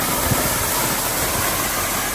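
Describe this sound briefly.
Steady rushing of water falling at a waterfall, a dense even hiss without any tone.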